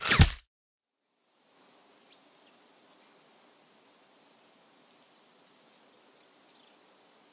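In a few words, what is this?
outdoor ambience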